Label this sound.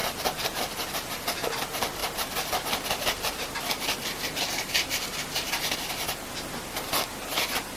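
paintbrush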